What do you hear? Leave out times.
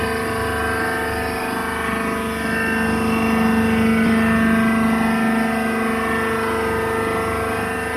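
Hydraulic press baler's power unit running with a steady machine hum.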